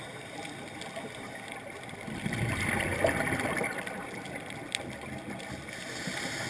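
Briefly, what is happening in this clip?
Scuba regulator breathing heard underwater.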